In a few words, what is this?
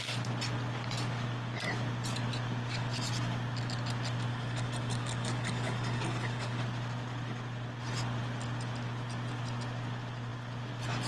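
pen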